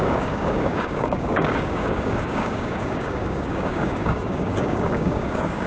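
Sled towed over snow: a steady scraping hiss from the runners, with wind buffeting the microphone. A couple of short sharp clicks or creaks about a second in.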